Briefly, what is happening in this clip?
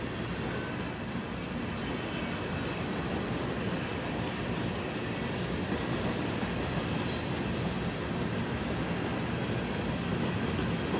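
Freight train cars rolling past close by: steel wheels rumbling and clattering over the rail joints, with a few sharper clacks.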